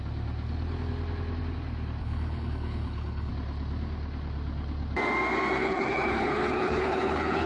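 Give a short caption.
Loaded six-wheel logging truck's engine running steadily, a low hum.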